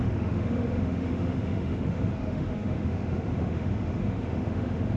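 Steady rumble of a golf cart driving over grass, with wind buffeting the microphone.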